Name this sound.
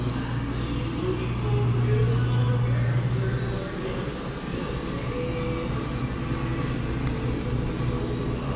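room noise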